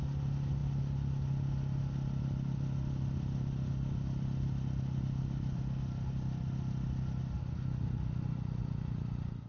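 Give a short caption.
Suzuki Gixxer 150's single-cylinder engine running steadily under way, heard from on the bike.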